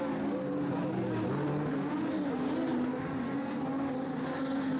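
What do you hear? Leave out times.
Modified sedan race cars racing on a dirt speedway: several engines running at once, their pitch rising and falling as they rev through the turns and back off.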